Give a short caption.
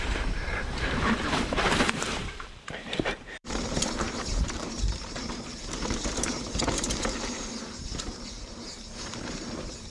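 Mountain bike riding down a dirt trail, heard from a bike-mounted camera: steady tyre and trail noise with the bike knocking and rattling over bumps.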